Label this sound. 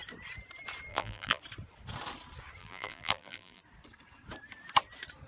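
trowel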